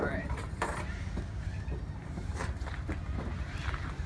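Wind buffeting the microphone in a steady low rumble, with a few sharp knocks and scuffs as a man climbs up onto a wooden carport roof.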